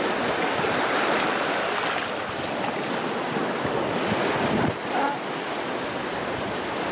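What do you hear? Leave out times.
Sea waves washing onto a beach in a steady rush, with wind buffeting the microphone in a few low bumps.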